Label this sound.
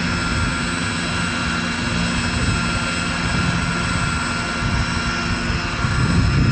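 RC helicopter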